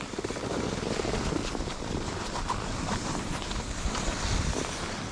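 Steady rush of wind over a body-worn camera's microphone as skis slide over groomed snow, with a brief low rumble near the end.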